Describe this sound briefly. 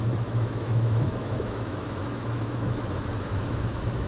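Fishing boat's engine running steadily with a low hum, under a constant rush of wind and sea noise.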